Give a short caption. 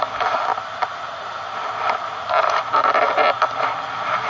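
Wind rushing over an action camera on a selfie stick in paraglider flight, a steady hiss.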